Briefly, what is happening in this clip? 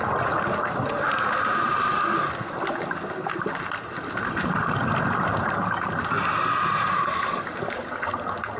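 Scuba diver breathing through a regulator underwater.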